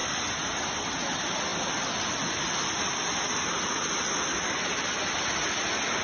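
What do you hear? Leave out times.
Waterfall draining Lake Agnes, pouring steadily: a constant, even rush of falling water.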